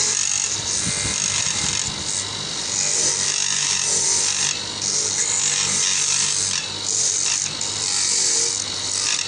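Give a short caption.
Electric cassava grater.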